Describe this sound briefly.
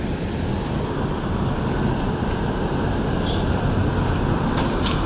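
Steady low rumble of city street traffic, with a few brief faint clicks.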